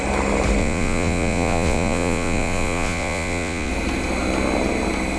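Toy RC helicopter's small electric motors and twin coaxial rotors buzzing steadily as it hovers close by, with a steady high whine.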